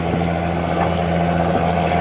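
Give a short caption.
Fishing boat's diesel engine running steadily under way at sea, a constant hum.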